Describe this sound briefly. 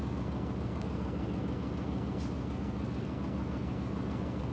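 Beko washing machine on a fast spin, smashing: the drum knocks rapidly and steadily against the cabinet over the steady hum of the motor.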